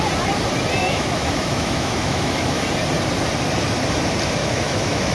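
Fast mountain river rushing over boulders in whitewater rapids: a steady, loud rush of water.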